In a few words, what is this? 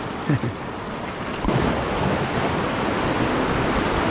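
river rapid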